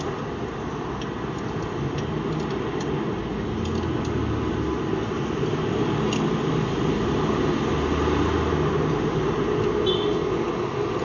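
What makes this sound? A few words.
wrench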